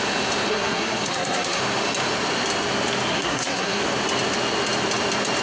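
Steady rushing airflow and engine noise on the flight deck of a Boeing 737-200 on final approach, with gear down and flaps at 30. A faint high steady whine runs underneath, with scattered faint ticks.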